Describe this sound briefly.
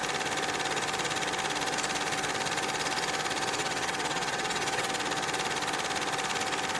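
A steady mechanical whirr over even hiss, with one constant high tone running through it and no change in level.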